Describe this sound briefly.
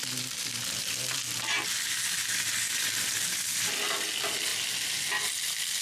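Bacon strips frying on a hot Blackstone flat-top griddle.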